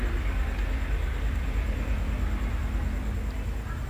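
Steady low rumble of background noise, with a faint steady hum in the middle stretch.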